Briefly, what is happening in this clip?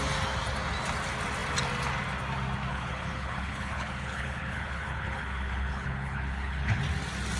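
2015 Toyota 4Runner's 4.0-litre V6 running steadily as the SUV drives over rough ground.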